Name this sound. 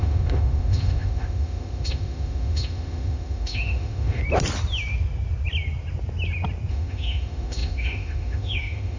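golf club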